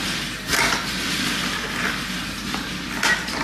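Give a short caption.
Toy cars being handled and set onto a plastic toy car-carrier truck: a few light clicks and knocks.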